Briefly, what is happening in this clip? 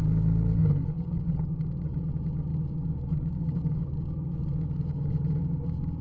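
Motorcycle engine running under way, heard from a camera mounted on the bike.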